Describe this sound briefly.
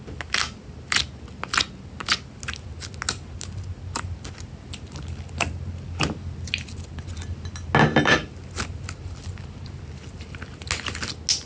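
Glossy slime being squeezed, stretched and kneaded by hand, giving sharp wet clicks and pops.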